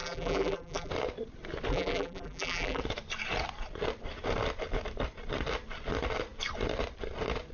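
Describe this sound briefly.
Crushed ice being bitten and chewed.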